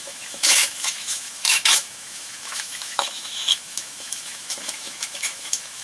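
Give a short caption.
Scattered light metallic clicks and clinks, irregular and sharp, from the piston and rings of a Yamaha SRX600 engine being handled on a wooden support block over the crankcase.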